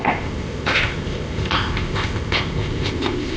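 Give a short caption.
Light clicks and taps of a plastic measuring spoon, flavoring bottle and cap being handled over a plastic measuring cup of powdered sugar.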